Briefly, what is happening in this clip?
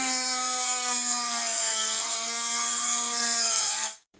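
Cordless rotary tool with a thin cut-off wheel spinning against the ends of braided copper wire, trimming them.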